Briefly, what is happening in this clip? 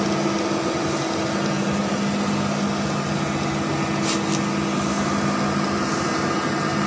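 Engine lathe running steadily while a boring tool cuts the inner bore of a large metal die blank. It is a continuous machine hum and gear whine.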